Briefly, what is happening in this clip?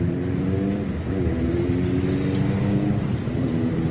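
A motor vehicle engine close by, its pitch rising and falling a few times as it revs.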